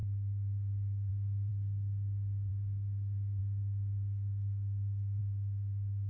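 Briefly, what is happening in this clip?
A loud, steady low hum, one unchanging tone, with a few faint light clicks now and then.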